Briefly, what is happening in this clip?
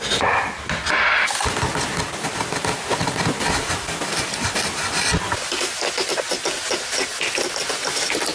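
Hand edge tools cutting wood.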